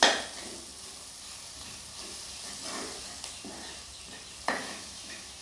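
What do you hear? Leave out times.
Metal spoon stirring mushroom sabzi in a kadai, scraping and knocking sharply against the pan a dozen or so times at uneven intervals.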